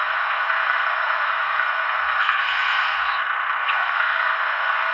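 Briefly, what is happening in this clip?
Sound decoder in a PIKO model of a DB class 245 diesel locomotive, played through its small onboard speaker: the diesel engine starts and runs steadily.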